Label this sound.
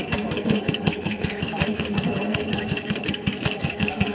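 engine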